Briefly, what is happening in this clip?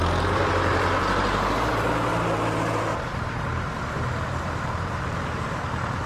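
Diesel tractor engines running steadily as vintage tractors drive slowly past in a parade.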